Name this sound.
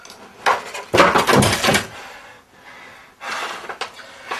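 impact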